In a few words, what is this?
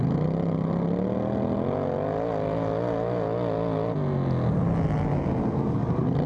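lawn mower engine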